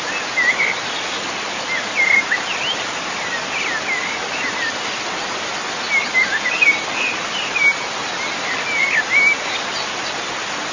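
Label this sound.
bird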